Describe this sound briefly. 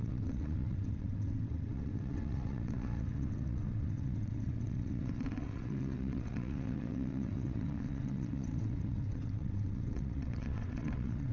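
Vehicle driving off-road on a dirt track: a steady low rumble of engine and tyres.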